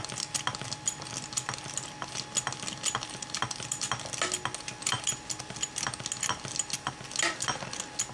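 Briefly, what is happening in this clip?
Refrigeration service ratchet wrench clicking as it turns a king valve stem inward, front-seating the valve: a long run of quick, irregular metallic clicks with short pauses between strokes.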